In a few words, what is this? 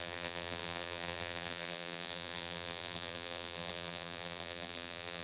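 vacuum cleaner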